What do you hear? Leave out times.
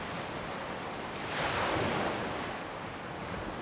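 Ocean waves washing onto a shore: a steady hiss of surf.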